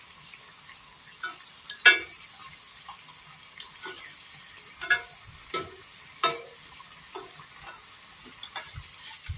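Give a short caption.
Egg-and-potato balls deep-frying in a karahi of hot oil with a faint steady sizzle. A slotted spatula knocks and scrapes against the pan a dozen or so times as the balls are turned and lifted.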